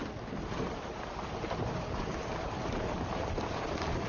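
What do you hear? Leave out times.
Off-road 4x4 driving on a rough mountain dirt track, with wind buffeting the microphone: a steady rumble and rushing noise.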